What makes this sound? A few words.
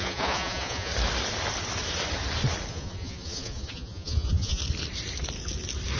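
water spray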